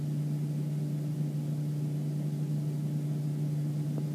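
Steady low electrical hum with faint hiss: the recording's background tone, with nothing else happening.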